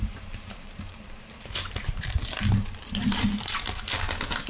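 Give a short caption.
Foil wrapper of a Topps Finest soccer trading-card pack crinkling as it is handled and torn open.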